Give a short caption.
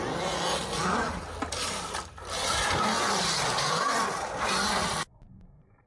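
Dirt bike engine revving up and down over and over as it is ridden around a concrete bowl, with tyre noise on the concrete.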